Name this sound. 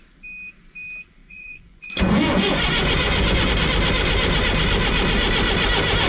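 diesel engine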